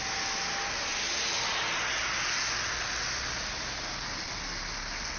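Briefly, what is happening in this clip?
Steady road-traffic noise with a low rumble, and one vehicle passing.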